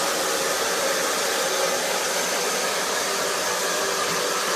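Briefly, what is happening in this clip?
Drybar Buttercup hair dryer running steadily, an even rush of blown air.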